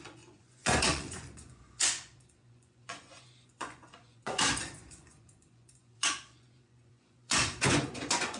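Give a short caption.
Spinning ceiling fan blades striking a handheld tool held up into them: a string of sharp whacks and clatters at uneven intervals.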